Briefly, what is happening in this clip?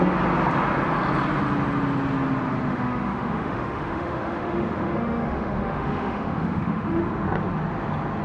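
Supercar engines and exhausts running and revving as the cars pull away ahead, heard from inside a following car.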